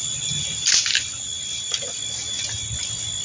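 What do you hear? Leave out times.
Sharp, scattered clicks and knocks of dry firewood sticks being handled, snapped and laid into a stone stove for lighting, over a steady high insect drone.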